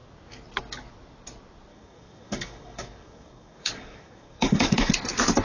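Computer keyboard typing: a few separate keystrokes, then a quick run of about ten keystrokes about four and a half seconds in, as a search term is typed.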